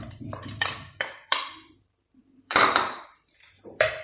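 A wooden spoon knocking and scraping against a ceramic bowl as diced bell peppers are tipped out into a frying pan: about five quick knocks, then two louder knocks of crockery and spoon later on.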